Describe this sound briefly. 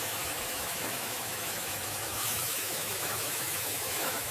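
Steady hiss of water sizzling and steaming in a pan of hot oil, onions and masala just after it is poured in, with a ladle stirring through it.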